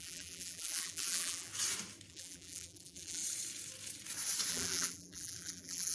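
Dry honey-cake crumbs rustling under the palm as they are pressed and patted by hand onto the cream-coated side of a layered cake. The sound comes in about three long swells.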